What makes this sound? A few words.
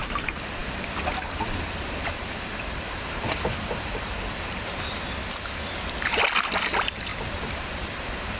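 water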